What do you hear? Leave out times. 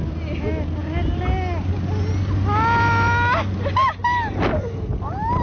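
A jeep's engine runs steadily while riding over beach sand.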